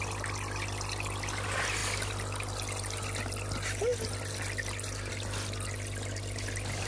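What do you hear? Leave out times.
Pond aeration air stones bubbling steadily in the water, with a steady low hum underneath.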